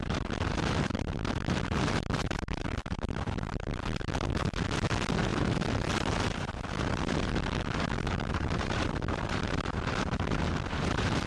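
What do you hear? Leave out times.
Wind rushing and buffeting hard over the microphone of a dirt bike riding at speed, mixed with the bike's engine noise, steady and without a break.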